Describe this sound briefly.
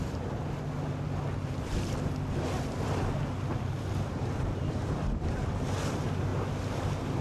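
A tour boat's engine running with a steady low hum, under heavy wind buffeting the microphone and water rushing past on choppy water.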